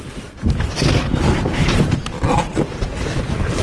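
Cardboard carton and styrofoam packing being handled as a boxed small engine is unpacked: irregular scraping, rustling and knocks, with a bright scrape about a second in and a heavier knock at the very end.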